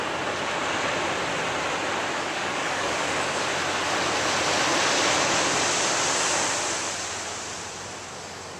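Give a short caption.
Ocean surf on a beach.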